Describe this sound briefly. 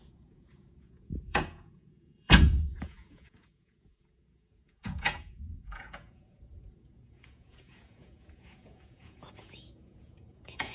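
An interior door being handled: clicks from the lever handle and latch, and a few sharp thumps.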